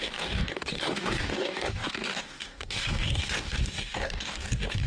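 A wooden stick stirring slush and ice in an ice-fishing hole, with wet sloshing and many small crackles.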